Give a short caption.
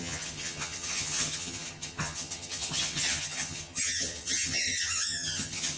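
A Scottish terrier chewing squeaky tennis balls.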